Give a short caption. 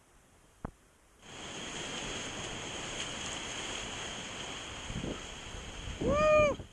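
Whitewater rapids rushing around a kayak.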